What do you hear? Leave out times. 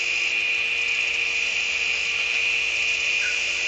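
Steady high-pitched insect chorus, with a faint steady low hum beneath it.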